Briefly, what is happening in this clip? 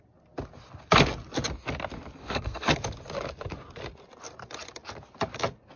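Vinyl siding panel being pushed and snapped back into place by hand: a string of plastic clicks, knocks and scrapes.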